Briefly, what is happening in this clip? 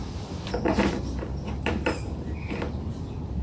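Small clicks and taps of a screwdriver and a plastic light fitting being handled as wires are screwed into its terminals.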